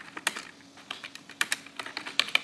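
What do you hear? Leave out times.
Typing on a computer keyboard.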